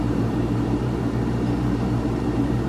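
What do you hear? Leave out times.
Steady low machine hum with a light hiss, even throughout, with no distinct events.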